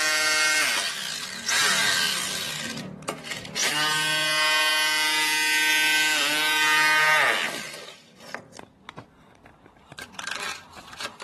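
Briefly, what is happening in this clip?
Electric hammer drill fitted with a chisel bit chipping out brick and mortar.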